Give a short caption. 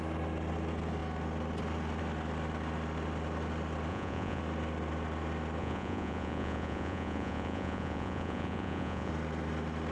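Kubota BX2680 tractor's three-cylinder diesel engine running the rear-mounted snowblower.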